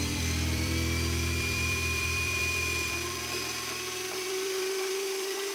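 Electric drill mounted in a drill press stand, running and drilling a hole through a thin steel piece, with a thin high whine over the motor's hum. The low hum fades away about three and a half seconds in.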